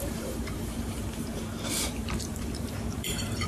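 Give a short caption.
A metal fork clinking and scraping on a ceramic plate of noodles a few times, with quiet chewing.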